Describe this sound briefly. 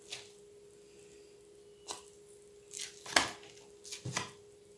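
Close-miked eating: a fork picking through a salad and crunchy chewing, heard as a handful of short crunches and clicks.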